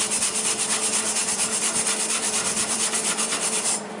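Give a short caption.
Flux-core wire-feed welder arc crackling as steel caster mounts are welded to the cart frame.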